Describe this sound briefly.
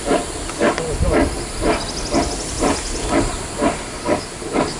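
JS-class 2-8-2 steam locomotive working hard with a train.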